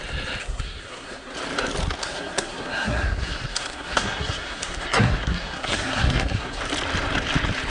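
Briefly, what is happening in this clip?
Mountain bike ridden over a rough, stony dirt trail: tyres rolling and crunching and the bike rattling over rocks, with many short knocks.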